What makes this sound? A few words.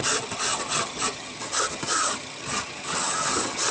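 pencil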